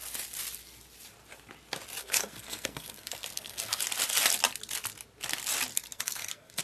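Plastic shrink-wrap crinkling as it is pulled off a sealed trading card box, then cardboard tearing and scraping as the box's top is pushed in and torn open, in irregular crackles and sharp rips.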